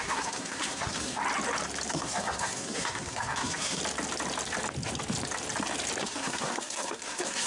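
Cornish Cross meat chickens clucking now and then, with short knocks and scuffs.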